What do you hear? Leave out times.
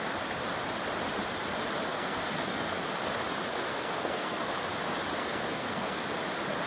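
Stream water pouring over a small weir and rushing over rocks: a steady, even rush with no pauses.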